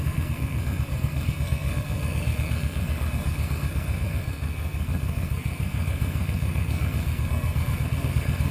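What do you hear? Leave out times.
Harley-Davidson Fat Boy's V-twin engine riding through traffic.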